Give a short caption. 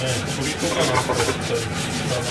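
Kitchen tap running into a stainless steel sink while dishes are washed by hand.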